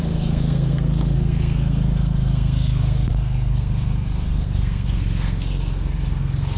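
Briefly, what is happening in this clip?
Small birds chirping repeatedly in short, quick calls over a steady low hum.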